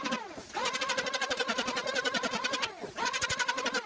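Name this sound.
power planer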